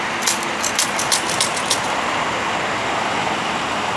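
Steady running of vehicle engines, with a quick series of about six sharp clicks in the first two seconds.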